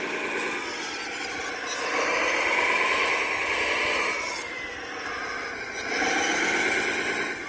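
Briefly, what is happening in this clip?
Small electric motors of a 1/14-scale RC CAT excavator whining as the boom, arm and bucket move. The pitch rises and falls in long sweeps, stopping and restarting several times, with quick low knocks of the gearing throughout.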